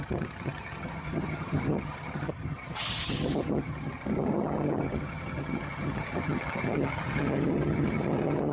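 Sterling L8500 truck's Caterpillar C7 inline-six turbo diesel running with an uneven rumble, and a short, sharp hiss of compressed air from the air brake system a little over two and a half seconds in, lasting under a second.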